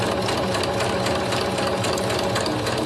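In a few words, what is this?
sewing machine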